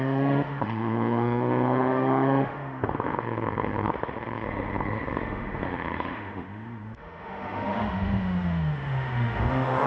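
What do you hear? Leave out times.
Rally car engines at high revs.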